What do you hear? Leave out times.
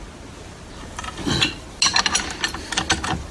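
Scattered metallic clicks and clinks of a hand tap and T-handle tap wrench being turned, lifted and refitted in a bolt hole of a lorry's front wheel hub, in short clusters with pauses between. The tap is binding on a leftover piece of the old bolt and will not go all the way through.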